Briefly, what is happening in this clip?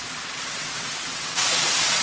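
Steady rushing hiss from a shallow mountain stream running past an open wood-fire kitchen and a pan of meat cooking over the flames. A few light metal clinks come from a steel ladle stirring in the pan.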